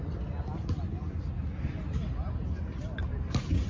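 A basketball bouncing on an outdoor court, with two sharp bounces close together near the end, over a steady low rumble and faint distant voices.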